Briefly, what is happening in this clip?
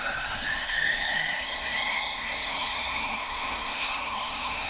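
Turbine helicopter starting up.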